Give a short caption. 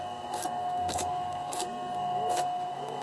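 Small electric screwdriver running with a steady whine while driving screws into a laptop's plastic bottom case.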